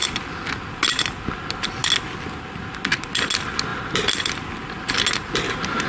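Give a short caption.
Steel sable trap being handled.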